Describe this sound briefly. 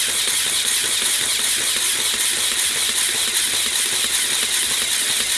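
Lego pneumatic air compressor, Lego pumps driven by two XL motors, running steadily with a fine fast clatter at its lower 9-volt speed while pumping up air pressure.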